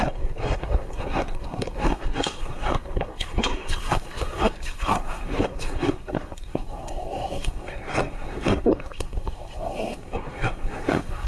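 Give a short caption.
Close-miked crunching and chewing of mouthfuls of shaved ice: a dense run of sharp crackles, with a metal spoon clinking against a glass mug.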